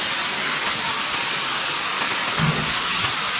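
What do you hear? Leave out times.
Water hose spraying in a milking shed.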